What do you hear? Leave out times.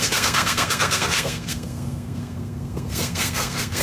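Wet bristle brush scrubbing the side of a Vans sneaker in rapid back-and-forth strokes.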